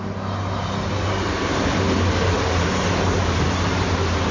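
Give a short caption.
Class 221 Super Voyager diesel-electric unit passing at speed.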